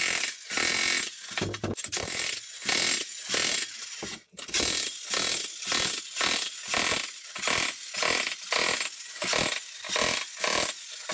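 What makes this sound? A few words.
jackhammer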